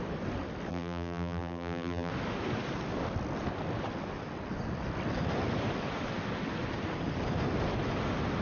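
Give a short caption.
Sea waves surging and washing over rocks at the water's edge, rising and falling in level, with wind on the microphone.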